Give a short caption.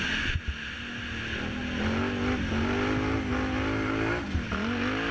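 Can-Am Renegade 800R quad's V-twin engine, heard from on board, revving up and backing off over and over as the rider accelerates and lets off along a dirt track, with short knocks and rattles over the bumps.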